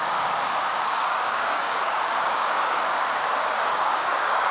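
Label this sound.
cricket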